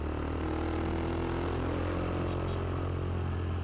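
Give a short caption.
Rusi Classic 250 motorcycle engine running under way at a steady low speed.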